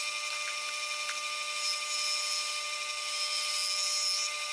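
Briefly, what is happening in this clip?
Old Delta bench-top wood lathe running with a steady whine while a hand-held turning tool cuts a spinning acrylic pen blank, giving a continuous hissing scrape.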